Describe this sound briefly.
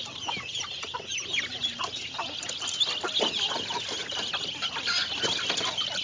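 A flock of native chickens clucking continuously while feeding, with many short sharp ticks throughout, fitting beaks tapping on concrete and metal feed pans.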